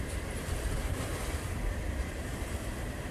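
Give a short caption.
Motorcycle riding noise picked up by a helmet-mounted camera: a steady low rumble of engine, road and wind buffeting on the microphone.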